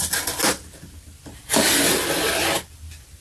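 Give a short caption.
Packing tape on a cardboard shipping box being slit and torn open with a cutter, with cardboard rustling and several sharp clicks.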